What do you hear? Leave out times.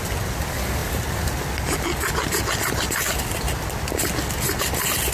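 Ferro rod struck repeatedly with a striker to throw sparks into wood-shaving tinder.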